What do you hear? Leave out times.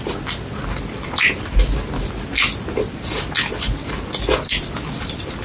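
Close-miked eating sounds: a person chewing mouthfuls of rice and fish curry and mixing the rice by hand on a steel plate, with irregular wet clicks and smacks.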